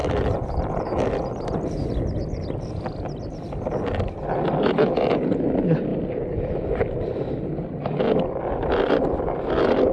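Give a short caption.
Longboard wheels rolling on asphalt: a steady rumbling hiss, with short scrapes and knocks here and there.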